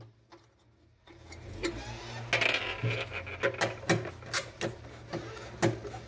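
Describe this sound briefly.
Clicks and knocks of a screwdriver and hands working the plastic evaporator fan housing of a frost-free refrigerator as it is taken apart, over a steady low hum.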